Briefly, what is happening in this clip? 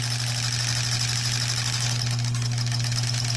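Electric sewing machine stitching a quilt seam in two long runs with a pause between, a fast, even run of stitches. Each run trails off rather than stopping dead: the machine rolls on for a few more stitches after the pedal is lifted.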